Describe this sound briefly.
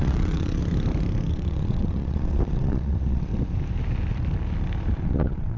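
Wind buffeting the microphone of a camera on a moving bicycle: a loud, steady rumbling rush.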